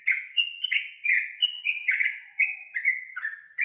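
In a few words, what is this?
bulbul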